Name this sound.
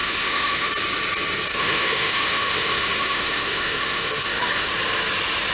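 frying meat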